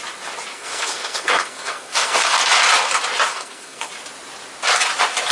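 Rustling and crinkling of a spice packet being handled to shake out ground pepper. There is a longer burst about two seconds in and a shorter one near the end.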